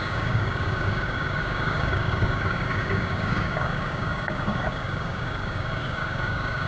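Suzuki Gixxer SF 155's 155 cc single-cylinder engine running while riding, heard faintly under a low rumble of wind and road noise, with a brief click about four seconds in.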